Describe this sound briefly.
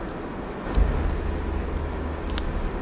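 A plastic nail-art gel pen handled in the fingers.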